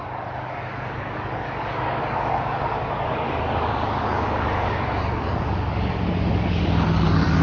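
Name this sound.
engine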